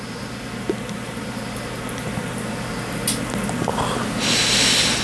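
A man puffing quietly on a corncob pipe, with a few faint clicks of lips on the stem, then a soft exhale of smoke about four seconds in, over a steady low hum in the room.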